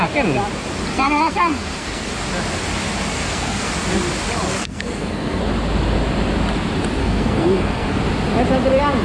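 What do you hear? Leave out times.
Steady rush of a fast-flowing water channel, mixed with traffic noise from the road on the bridge overhead.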